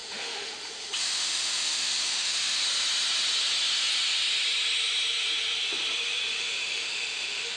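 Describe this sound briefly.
Cab sounds of the 4-4-0 steam locomotive Reno at work.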